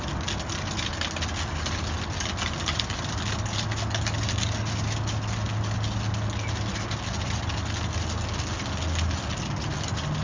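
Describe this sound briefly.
Wind blowing over the microphone with many small crackles, over a steady low machine hum.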